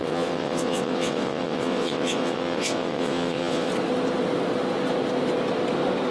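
Steady machine hum with a constant tone. A few light clinks of aluminium cooking pots and lids being handled at a charcoal stove, the sharpest about three seconds in.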